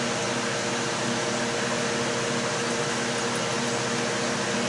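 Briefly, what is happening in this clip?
Steady mechanical hum with a hiss, like equipment running continuously: several fixed low tones under an even whoosh, unchanging throughout.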